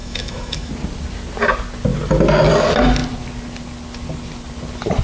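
Handling noises from gloved hands working on a fiberglass rocket body: soft rubbing and light knocks, a louder scuffle ending in a sharp knock about three seconds in, and a low rumble near the end.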